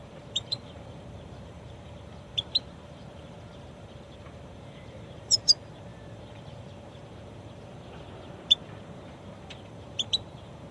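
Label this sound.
goldfinch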